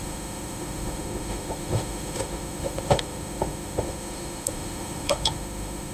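A quiet room with scattered faint clicks and ticks, the sharpest about five seconds in.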